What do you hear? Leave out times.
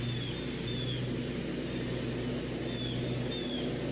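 Riding lawn mower's engine running with a steady low drone that swells and dips slightly, while birds chirp in short falling notes.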